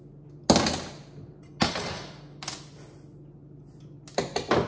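Small metal parts of a disassembled model steam engine clattering down onto a metal workbench top: three sharp clacks with a brief rattle in the first three seconds, then a quick cluster of them near the end.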